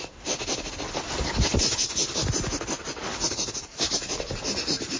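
Quick, noisy sniffing close to the phone as a person sniffs at a dog's face, mixed with rustling of fur and fabric against the phone, and a dull thump about one and a half seconds in.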